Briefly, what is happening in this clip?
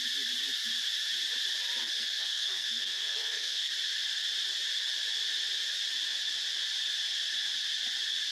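Steady, high insect chorus droning without a break.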